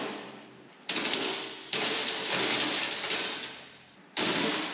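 Loose metal hand tools clattering and rattling in several sudden bursts that fade out, as they are taken out of a steel toolbox drawer and put down on a workbench.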